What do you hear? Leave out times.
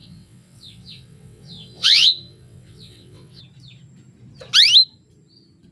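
Female domestic canary calling to a male: a few short chirps.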